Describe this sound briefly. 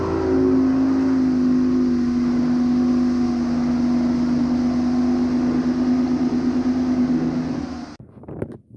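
Bass boat's outboard motor running at speed across open water, a steady drone under wind and water rush.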